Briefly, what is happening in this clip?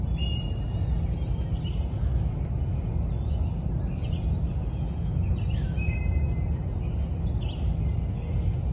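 Songbirds chirping and calling in short repeated notes over a steady low outdoor rumble.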